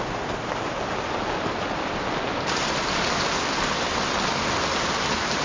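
Heavy rain falling steadily, an even hiss and patter of rain on leaves and ground; the sound shifts slightly about two and a half seconds in.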